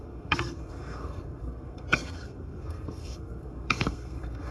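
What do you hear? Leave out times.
Milk pouring from a carton into a pot in several short spells of splashing liquid.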